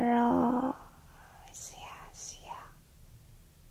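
A loud held note of steady pitch ends about a second in. Soft whispering in Japanese ASMR follows, breathy and close to the microphone.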